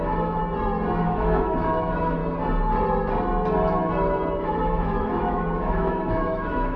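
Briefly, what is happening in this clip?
Church bells rung in changes by a band of ringers on the ropes, heard loudly from the ringing chamber in the tower. The bells sound without a break, in repeated runs of strikes that step down in pitch.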